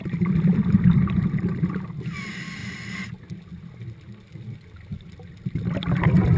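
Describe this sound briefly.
Scuba diver breathing through a regulator underwater: a loud rush of exhaled bubbles.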